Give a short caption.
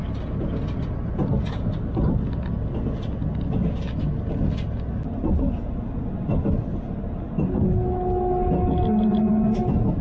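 Small diesel passenger train running, heard from inside the carriage: a steady low rumble with irregular knocks and clatter from the wheels on the track.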